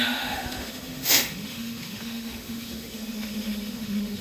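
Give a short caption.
Small quadcopter drone's propellers humming at a steady pitch, growing louder.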